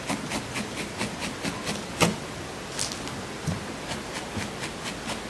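Felting needle in a pen-style holder stabbing repeatedly into wool: faint, even clicks about three a second, one a little louder about two seconds in.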